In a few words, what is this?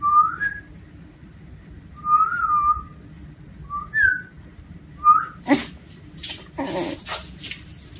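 whistling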